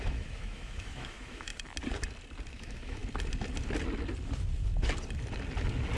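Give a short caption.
Mountain bike riding down a dirt singletrack: a continuous low rumble of tyres over dirt and roots, with frequent clicks and rattles from the bike as it goes over bumps.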